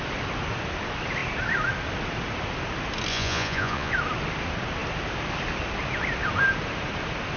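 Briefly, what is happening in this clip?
Steady rush of a flowing trout stream.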